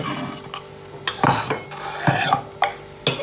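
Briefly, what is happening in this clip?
Kitchen knife chopping on a wooden cutting board while green chili and tomatoes are cut, giving irregular sharp taps of the blade on the board.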